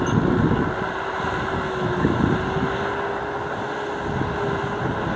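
Tractor engine running steadily under load, with a steady whine over an uneven rumble that surges now and then.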